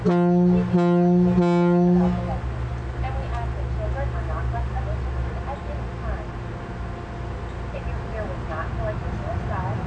Soundscapes > Urban
Ferry between Dauphin Island and Fort Morgan, Alabama. Summer late afternoon, engines, passengers, seagulls, wind.